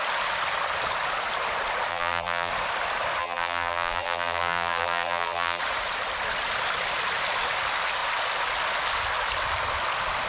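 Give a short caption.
Flowing water making a steady, even rush with no breaks.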